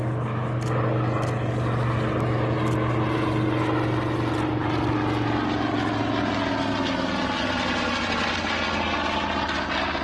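Grumman TBM Avenger's Wright R-2600 twin-row radial engine and propeller droning in a low flypast, loud at first, then falling in pitch from about five seconds in as the aircraft passes and moves away, with a sweeping, phasing quality in the later part.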